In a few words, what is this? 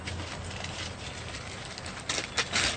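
aluminium foil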